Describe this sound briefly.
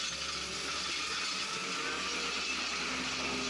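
Small sidewalk wheel loader with a plow blade and a rear gravel spreader passing close by, its engine running and a loud steady hiss as it scatters grit on the icy walkway so people don't slip.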